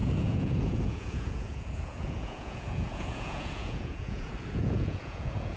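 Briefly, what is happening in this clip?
Small sea waves breaking and washing up a sandy shore, the surf swelling and fading several times. Wind buffets the microphone in gusts.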